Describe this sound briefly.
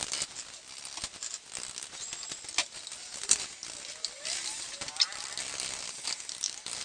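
Paintbrush dabbing and scraping grout onto the rough cement-coated foam rock, with scattered clicks and small knocks.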